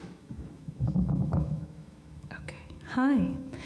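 Soft murmured and whispered voices, then a short voiced syllable from a person about three seconds in.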